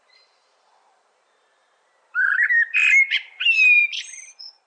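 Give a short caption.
Northern mockingbird singing.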